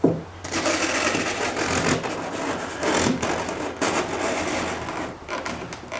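Edge of a cardboard template rubbing and scraping as it is swept across a boat hull and plywood patch. The scraping runs for several seconds and ends in a few light taps.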